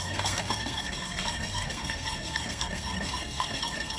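A spoon stirring thick ube halaya (purple yam jam) around a stainless steel pan in steady, repeated strokes over a constant faint hiss. The mixture has thickened and is kept moving so that it does not catch and burn on the bottom.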